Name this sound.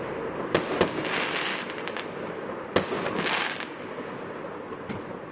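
fireworks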